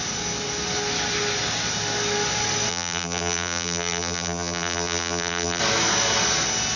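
Electric motors and spinning rotor blades of a V120D02 radio-controlled micro helicopter whirring steadily in flight, with a constant high-pitched motor whine.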